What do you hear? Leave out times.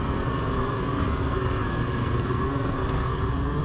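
Jet ski engine running steadily at speed, its pitch wavering slightly up and down, over rushing water.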